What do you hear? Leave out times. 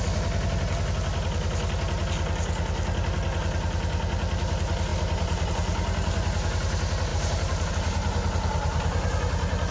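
Mahindra Jivo 305 DI tractor's diesel engine running steadily with an even firing beat, pulling a field cultivator.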